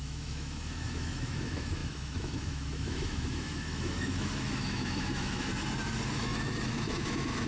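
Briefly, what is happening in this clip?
Caterpillar D7R crawler dozer's diesel engine running as the machine moves over mud, growing louder as it comes closer.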